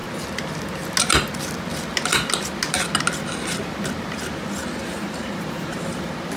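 A spatula scraping and knocking against the sides of a stainless steel mixing bowl of cornbread batter, with the mixer beaters clinking against the rim: a cluster of sharp clicks and knocks from about a half to three seconds in, and one more near the end.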